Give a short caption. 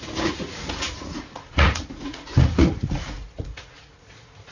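Cardboard box and packaging being handled during unboxing: irregular knocks and thuds.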